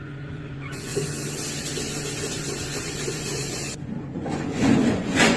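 Tap water running into a washbasin for about three seconds, starting and stopping abruptly, then paper towel rustling as hands are dried near the end.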